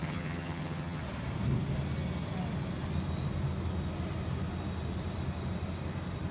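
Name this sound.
boat engine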